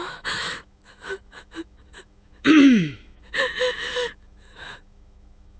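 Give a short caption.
A woman's heavy, gasping breaths.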